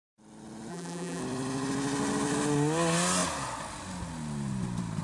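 Mountain snowmobile's two-stroke engine revving under throttle, its pitch climbing to a peak about three seconds in with a burst of hiss, falling off, then revving up again near the end, as the rider uses the throttle to pull the sled up onto its edge.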